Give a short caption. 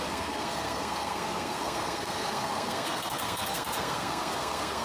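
Pet hair dryer running steadily while a long-haired dachshund is dried: an even rush of air with a faint high whine.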